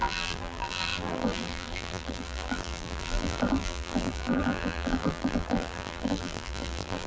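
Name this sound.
scraper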